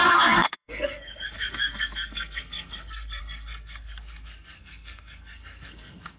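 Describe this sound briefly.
People laughing in several stretches.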